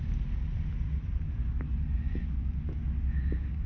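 Low wind rumble on the microphone outdoors, with a few faint clicks about half a second apart in the second half.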